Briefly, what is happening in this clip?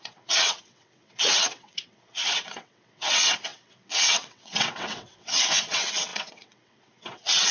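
Ganzo folding knife, freshly sharpened, slicing through a sheet of paper stroke after stroke.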